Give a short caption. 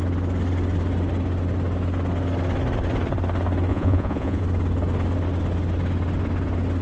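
Steady drone of a small helicopter in flight heard from inside the cockpit: a constant low hum of engine and rotor with a wash of noise over it.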